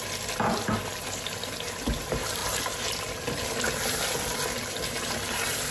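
Potato pieces going into a pot of mutton frying in oil: a few short thuds, a pair about half a second in and another pair a moment later, over a steady sizzle.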